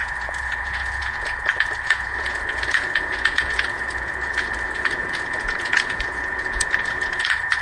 arriving of the tourist boat captured underwater